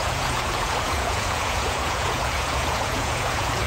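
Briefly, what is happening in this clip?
Creek water flowing, a steady even rushing with a low hum underneath.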